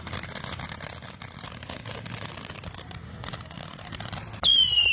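Ground fountain firework spraying sparks with a steady dense crackling hiss. Near the end a loud, shrill firework whistle starts and holds one pitch.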